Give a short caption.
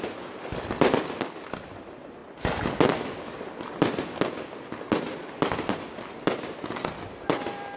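Fireworks display: aerial shells bursting in an irregular string of loud bangs, with some stretches of rapid, overlapping bursts.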